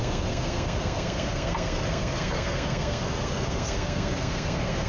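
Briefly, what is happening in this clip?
Steady road-traffic rumble, with a few faint clicks of eating and lip smacks.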